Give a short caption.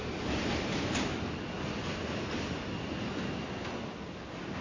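R160A-2 New York City Subway train pulling out of the station.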